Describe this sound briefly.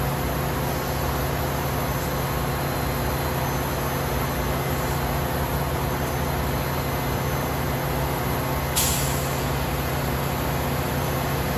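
Diesel engine of a Metra EMD F40PH locomotive running with a steady low drone at the head of a stopped commuter train.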